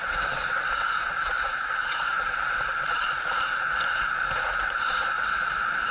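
Steady hiss of a bicycle rolling along an asphalt lane, from its tyres and drivetrain, with a few faint clicks and rattles.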